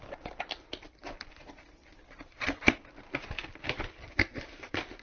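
Cardboard box being handled and worked open by hand: irregular scrapes, taps and clicks of cardboard and packaging, with a sharp click right at the start.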